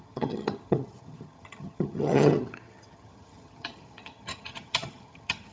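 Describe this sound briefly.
Steel tubes of a wheelbarrow frame and their bolts being handled and fitted together by hand: irregular knocks, clinks and rubbing of metal parts against each other and the table, with a few louder knocks among them.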